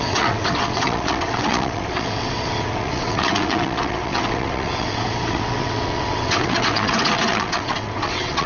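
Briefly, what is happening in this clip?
Bobcat 863 skid steer's diesel engine running steadily under load, powering the hydraulics of a Bobcat 709 backhoe attachment as it digs, with irregular clanks and knocks from the boom and bucket working in the dirt.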